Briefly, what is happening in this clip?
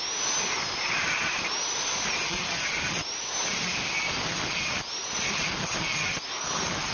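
Electric angle grinder with a cutting disc slicing into the metal fins of a scrap radiator, running steadily with a harsh grinding hiss. Its high whine rises and falls again and again as the disc bites into the metal and is eased off.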